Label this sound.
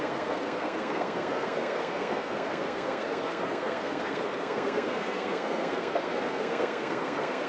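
stream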